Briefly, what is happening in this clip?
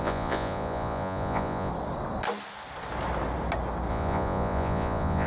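Two shots from a Beeman spring-piston break-barrel pellet rifle, each a single sharp crack.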